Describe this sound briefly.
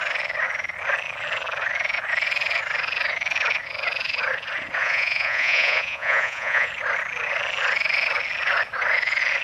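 A chorus of Perez's frogs (Iberian water frogs) calling, many calls overlapping without a break.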